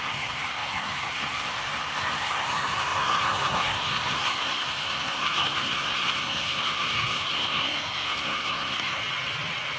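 HO scale model freight train running along the track: a steady whirr and clatter of small wheels on rail, growing a little louder about a third of the way in as it passes close and then easing off.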